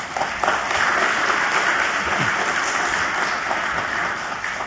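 Audience applauding, swelling within the first second, holding steady, then tapering off near the end.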